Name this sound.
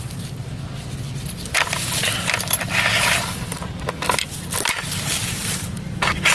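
metal chain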